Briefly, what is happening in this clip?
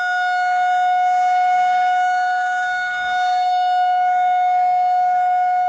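Federal Signal 2001-130 rotating warning siren sounding one steady, loud tone. It swells and fades as the horn turns toward and away from the listener.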